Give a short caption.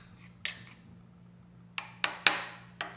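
Metal spoons clinking and scraping against a small ceramic bowl while honey is added to a sauce and stirred in: a string of sharp, irregular clicks.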